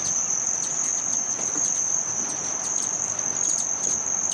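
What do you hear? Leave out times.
A swarm of hummingbirds at feeders: a continuous, high-pitched buzzing trill from many wings at once, with scattered short ticks.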